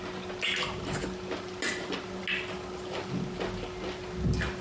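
Wet mouth sounds of eating pounded yam and okro soup by hand: short lip smacks and chewing, about six sharp smacks spread over a few seconds.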